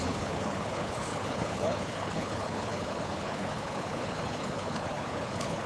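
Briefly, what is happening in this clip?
Steady outdoor street background noise, a constant rumble and hiss with no distinct events, with faint distant voices.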